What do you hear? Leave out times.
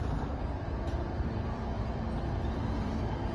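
A New York City Subway train standing at the platform, its equipment running with a steady low rumble and hum.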